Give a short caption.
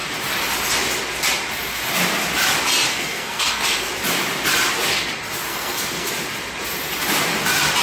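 Automatic sausage weighing and packing line running: a steady machine din with frequent clanks and clicks from conveyors and a vertical bagging machine.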